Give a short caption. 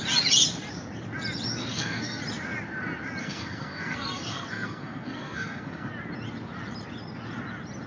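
Many birds chirping and calling together over a low steady hum.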